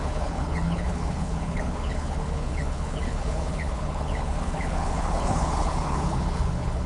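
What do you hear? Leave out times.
Steady low rumble of road traffic and a car in motion.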